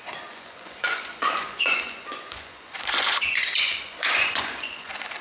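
Badminton rackets striking a shuttlecock several times, sharp hits with shoe squeaks on the court floor between them; the loudest hit comes a little past the middle.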